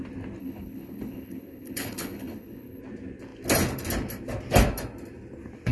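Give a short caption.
Wire dog crate clanking and rattling as its door is swung shut.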